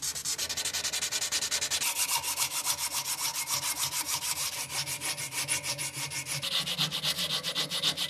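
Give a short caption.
Hand-rubbing and sanding on the steel blade of an old meat cleaver, in quick, even back-and-forth strokes. There are two long runs with a short break between them; the later strokes are sandpaper drawn along the edge to take off its sharpness.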